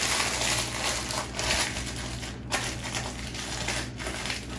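Soft crinkling and rustling from food and packaging being handled, with a couple of light taps later on.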